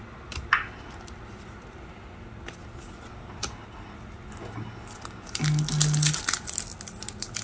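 A hockey card pack's foil wrapper being torn open by hand: a dense run of crinkling and tearing starting about five and a half seconds in. Before it there are only a few faint clicks from cards being handled.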